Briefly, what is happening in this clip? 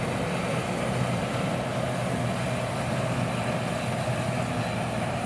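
Deutz-Fahr 5690 HTS combine harvester running steadily while harvesting barley: a constant engine hum under the rushing hiss of the threshing and straw spreading.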